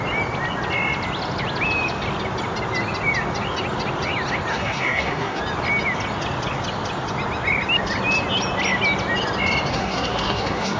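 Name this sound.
birds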